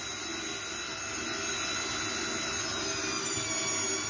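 KitchenAid Artisan stand mixer's motor running steadily, driving the pasta roller attachment as a sheet of pasta dough passes through the rollers. A steady motor whine that dips slightly in pitch near the end.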